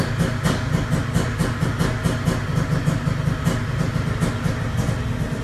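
Honda CR500 two-stroke single-cylinder engine running steadily at low speed on an engine dyno, with sharp uneven pops a few times a second.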